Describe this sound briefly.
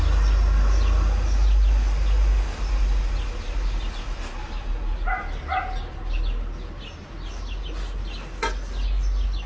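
Small birds chirping in the background, many short faint chirps.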